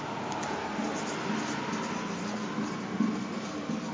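Marker pen writing on a whiteboard: faint scratching strokes of handwriting.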